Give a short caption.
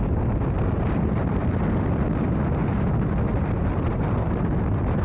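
Steady wind buffeting on a helmet-mounted microphone while riding a maxi scooter at about 30 to 55 km/h, with the scooter's running and road noise underneath.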